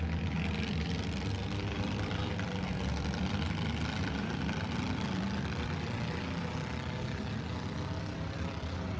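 V8 engines of demolition derby cars running steadily and loudly.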